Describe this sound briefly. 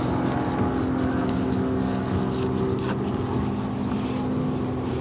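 A steady motor drone made of several held tones that stays even throughout.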